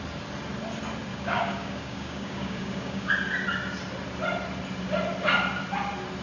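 Several short, high-pitched whining calls, spread over several seconds, above a steady low hum.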